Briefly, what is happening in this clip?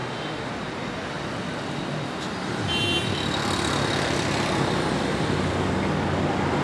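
Diesel locomotive running steadily while shunting a rake of passenger coaches.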